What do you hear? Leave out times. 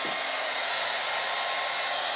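Handheld hair dryer running steadily on its cool setting, blowing air over wet acrylic paint on a canvas.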